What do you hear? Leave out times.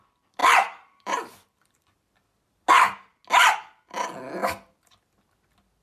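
Toy poodle barking: about eight short, sharp barks at irregular intervals.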